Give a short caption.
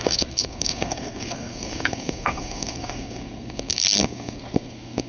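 Small-object handling noise while glue is got ready: rustling and light clicks and taps.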